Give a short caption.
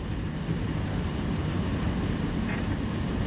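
Steady low engine and road noise inside a vehicle's cab, driving slowly across a parking lot.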